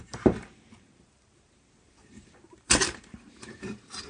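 Small clicks and ticks of car wiring and bullet connectors being handled and fitted together on a workbench, with the sharpest click about two and a half seconds in.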